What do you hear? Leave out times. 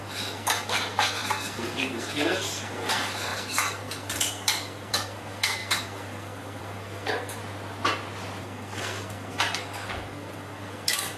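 A metal spoon scraping and clinking against a small stainless-steel saucepan as spinach is stirred and spooned out, in quick irregular runs of clinks with a couple of short pauses, over a steady low hum.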